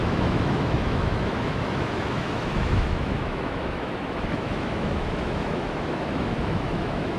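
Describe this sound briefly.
Sea surf breaking on a sandy beach, a steady wash of noise with no let-up; the waves are running high.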